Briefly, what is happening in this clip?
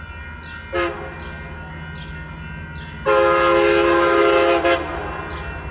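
Metrolink train's air horn sounding in a pattern.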